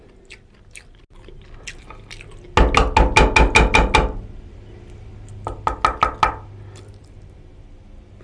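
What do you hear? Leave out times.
Close-miked wet eating sounds of mutton curry and rice eaten by hand: fingers squishing the curry-soaked rice, chewing and lip smacks, many small wet clicks.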